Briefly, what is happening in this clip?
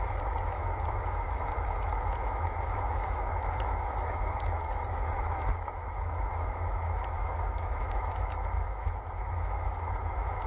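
Wind buffeting and road noise from a bicycle rolling on wet pavement, picked up by a handlebar-mounted GoPro Hero 4.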